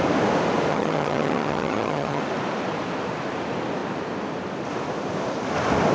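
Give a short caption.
Ocean surf washing up the beach in a steady hiss.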